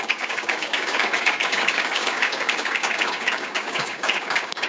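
Audience applauding: many people clapping at once. It starts suddenly and thins out to a few scattered claps near the end.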